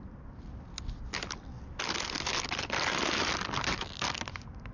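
Glossy plastic retail bags of glow sticks and glow headbands crinkling as they are handled, with scattered crackles and a longer stretch of rustling about one and a half seconds in.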